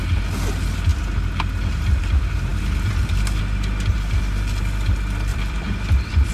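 Land Rover diesel engine running at a steady low speed, heard from inside the vehicle as it crawls along a rutted lane. A few sharp clicks and knocks come through over the drone.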